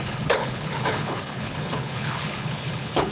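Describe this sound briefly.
Ground beef frying with onions and peppers in a pan, a steady sizzle.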